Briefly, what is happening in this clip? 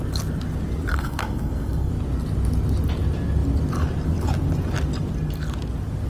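Close-miked chewing and biting of crispy fried chicken, the breading crunching and crackling irregularly.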